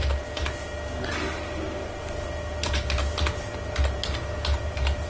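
Typing on a computer keyboard: scattered, irregular keystrokes, over a faint steady electrical hum.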